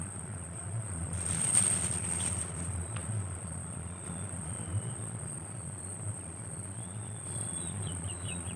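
Outdoor ambience: an insect buzzing at a steady high pitch, with birds chirping in short whistles and a quick run of falling notes near the end. A brief rustling noise comes about a second in.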